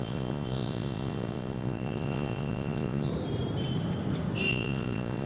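Steady low background noise, with faint thin high-pitched tones coming and going and a slight swell about three-quarters of the way through.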